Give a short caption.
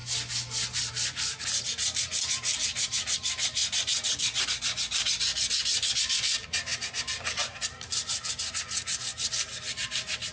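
Sandpaper rubbing back and forth over primed sheet metal in rapid, even strokes: a primed car engine bay being hand-sanded smooth before paint.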